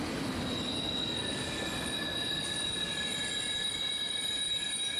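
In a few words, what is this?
train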